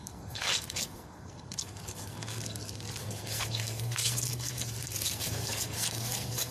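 Evergreen branches and needles rustling and crackling in irregular bursts as a person climbs through the tree holding the phone, with handling knocks on the phone; a faint low steady hum comes in about one and a half seconds in.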